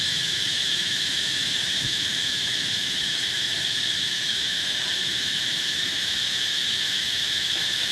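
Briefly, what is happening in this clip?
Insects calling in chorus: a steady, high-pitched drone that never breaks.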